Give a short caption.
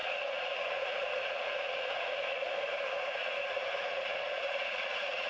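Small electric motor spinning the rotor of a model tilt-rotor aircraft: a steady whir with a rattle, holding one pitch throughout.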